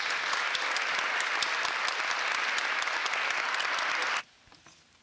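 Audience applauding after a school concert band's piece. The applause starts right away and cuts off abruptly about four seconds in.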